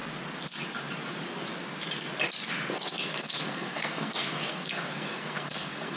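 A person slurping and chewing instant noodles: soft, wet mouth clicks and slurps at uneven intervals, loudest about two seconds in.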